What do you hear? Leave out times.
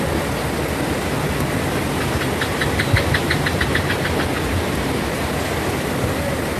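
Steady rain falling, an even hiss.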